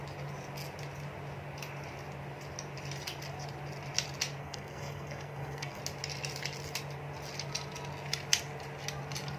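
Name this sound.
plastic toy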